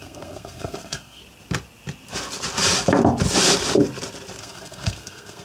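A nylon pouch being handled while its seam is picked open: fabric rustling and scraping with scattered light clicks. The scraping is densest and loudest about two and a half to three and a half seconds in, with a couple of sharper knocks.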